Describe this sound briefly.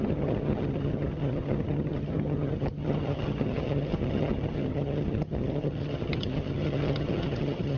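Wind buffeting a GoPro camera's microphone as a skier runs downhill, a steady low rumble.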